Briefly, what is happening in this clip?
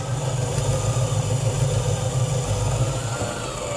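Vintage electric stand mixer running steadily, its beaters working cream cheese as powdered sugar is added.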